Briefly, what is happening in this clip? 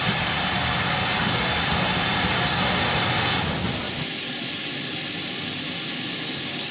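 Preserved steam locomotives.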